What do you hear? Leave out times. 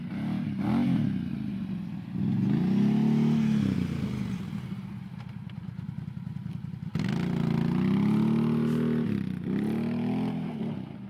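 Can-Am Renegade 800 quad's V-twin engine revving hard in repeated bursts, the revs sweeping up and down as it climbs and rides off-road.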